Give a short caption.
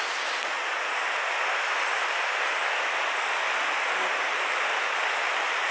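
Steady rushing of a fast-flowing river: an even, unbroken hiss of water.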